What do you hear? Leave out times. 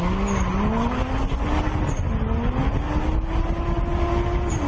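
Car engine revving hard, its pitch rising and falling over and over under throttle, with tyres squealing as the car drifts.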